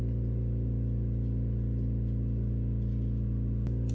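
A steady, loud low mechanical hum, like an electric motor running, with one faint click near the end.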